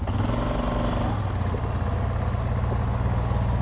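Takeuchi TB235 mini excavator's diesel engine running steadily, fading in at the very start.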